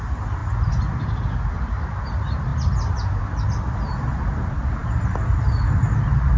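Outdoor ambience: wind rumbling on the microphone, with scattered short bird chirps.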